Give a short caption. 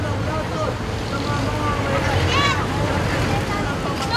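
Steady rumble of road traffic on a busy street, with scattered faint voices from a crowd of marchers.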